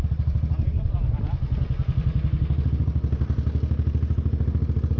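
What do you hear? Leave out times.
Royal Enfield motorcycle engine running at low speed with an even pulsing beat, the bike rolling slowly.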